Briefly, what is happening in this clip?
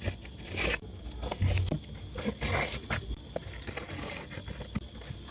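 Cardboard box being handled and opened by hand, its packing tape slit and pulled free: irregular faint scrapes, rustles and crinkles of cardboard and plastic tape, with a few sharper knocks.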